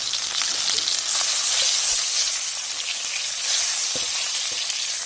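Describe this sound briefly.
Two pork bratwurst sizzling in fat in a frying pan.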